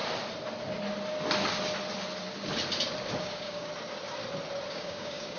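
Hull noise heard inside the enclosed cockpit of an IMOCA racing yacht sailing fast: a steady whining hum over a rumbling wash, with a few sharp knocks and clatters.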